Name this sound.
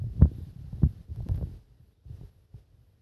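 handling noise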